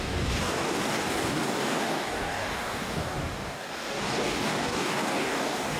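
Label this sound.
waves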